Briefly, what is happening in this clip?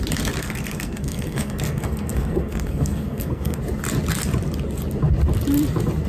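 Hands smoothing a diamond painting canvas flat on a table: scattered soft rustles and crinkles of its plastic cover film, with a few light taps.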